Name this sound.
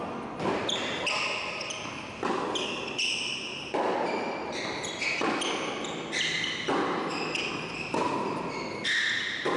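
tennis ball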